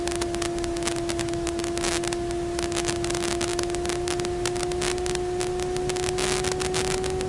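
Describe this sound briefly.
A faint, steady whine in a light aircraft's intercom audio, one tone with a fainter one an octave above.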